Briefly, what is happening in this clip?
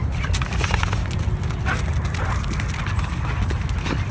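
A mastiff and another dog running and play-wrestling on bare dirt, their paws thudding and scuffing in quick irregular steps, with wind rumbling on the microphone.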